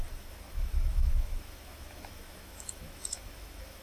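Computer mouse clicking: a few sharp clicks in quick succession about three seconds in, with dull low thumps near the start and about a second in.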